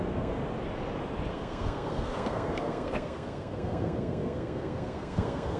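Sea waves washing on a pebble shore, with wind rumbling on the microphone. There are a few faint clicks, and a short thump about four and a half seconds in.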